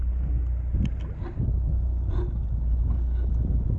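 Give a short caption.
Steady low rumble of wind and the fishing boat on open water, with scattered light knocks and clicks from handling the catch and tackle.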